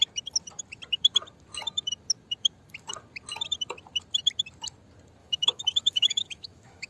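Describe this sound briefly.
A flock of European goldfinches twittering: a dense run of short, high chirps with brief pauses, mixed with a few sharper clicks.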